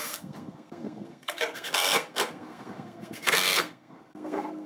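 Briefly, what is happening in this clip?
Makita cordless drill/driver driving wood screws into a pine board, in about four short runs of the motor with brief pauses between them.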